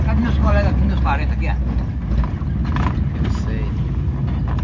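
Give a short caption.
Car engine and road noise heard from inside the cabin while driving slowly through town streets: a steady low rumble, with low voices now and then.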